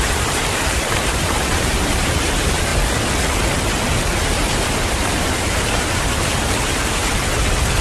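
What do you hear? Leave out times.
Heavy rain falling in a steady downpour: a dense, even hiss that does not let up.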